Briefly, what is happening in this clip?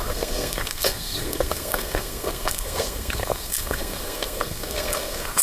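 A person chewing and biting meat off the bone, eating curry and rice by hand, close to the microphone. Many short, sharp, irregular mouth clicks, with a few louder ones in the last part.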